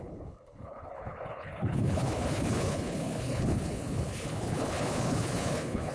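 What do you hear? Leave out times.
Sea waves breaking and washing up a pebble beach.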